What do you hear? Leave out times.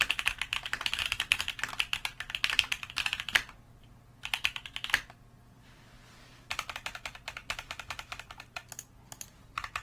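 Fast, continuous typing on a DZ60 60% keyboard in an acrylic Tofu case with a polycarbonate plate, H1 switches lubed with 205g0, and GMK keycaps.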